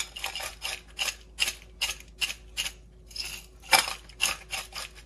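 Hand-twisted spice grinder grinding black salt (bit lobon) into the soup: a quick run of crunchy ratcheting clicks, about three to four a second, with one louder click about three and a half seconds in.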